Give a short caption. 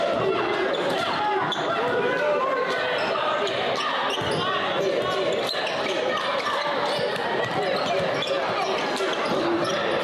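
Basketball bouncing on a gym floor amid indistinct chatter from players and spectators, echoing in a large hall.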